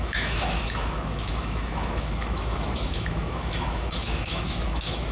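Spoons clicking and scraping against plastic yogurt cups in a few scattered light ticks, with the soft mouth sounds of a baby monkey eating yogurt off a spoon.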